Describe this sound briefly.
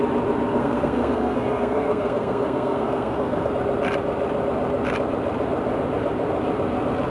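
A steady engine drone.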